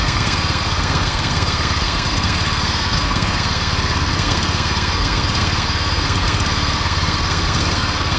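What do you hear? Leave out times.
John Deere 175 riding mower's Kawasaki engine running steadily while its carburetor mixture screw is turned out. The screw had been only a quarter turn out, and opening it to about 1¼ turns makes the engine run cleaner.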